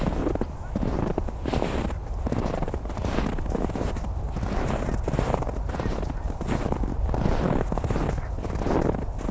berlin, tempelhofer feld: grasland - the city, the country & me: grassland
cold and windy afternoon (-10 degrees celsius), snow walk, steps in the snow
the city, the country & me: december 4, 2010
Berlin, Germany, 4 December, ~15:00